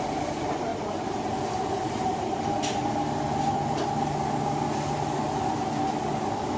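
Steady rumbling hum of commercial kitchen equipment running, with a constant tone throughout; a deeper hum joins about two and a half seconds in.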